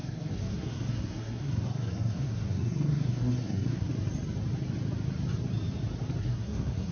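Steady low rumble and hiss of outdoor background noise, swelling slightly in the middle.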